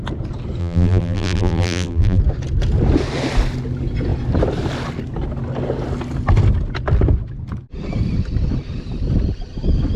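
Choppy water slapping against a bass boat's hull, with a low steady hum underneath from the bow-mounted trolling motor. The sound breaks off sharply about seven and a half seconds in.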